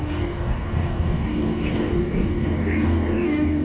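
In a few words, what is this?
vehicle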